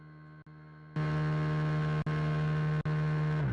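Airship's onboard propeller motor whirring: it spins up, runs steadily at a loud, even pitch, then winds down with a falling pitch near the end.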